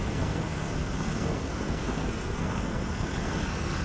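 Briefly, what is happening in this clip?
Honda Click 125i scooter riding in city traffic: steady wind rush on the camera microphone over the hum of the scooter's engine and the surrounding traffic.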